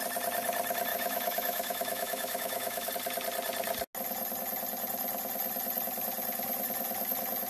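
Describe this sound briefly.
1952 Jensen 50 model steam engine running steadily under steam, a fast even mechanical beat from the spinning engine as it drives its newly repaired feed water pump.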